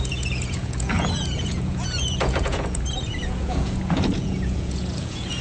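A boat's engine runs with a steady low hum while birds call over it in short falling chirps. A few knocks sound against the hull or deck along the way.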